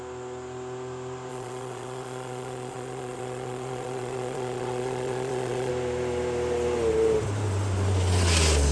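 A vehicle engine running at a steady pitch and slowly growing louder, then dropping in pitch about seven seconds in, with a brief rushing noise just after.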